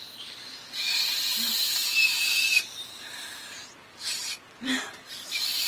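Whistling attempts through a mouthful of pretzels: mostly breathy blowing with a thin, wavering whistle tone, in two long tries about half a second in and near the end, with short puffs of breath between.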